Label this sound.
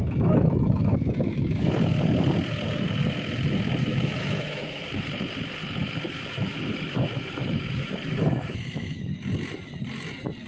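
tractor engine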